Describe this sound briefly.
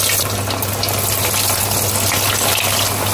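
Breadcrumb-coated bread rolls deep-frying in hot oil in a pan: a steady sizzling hiss with scattered small crackles.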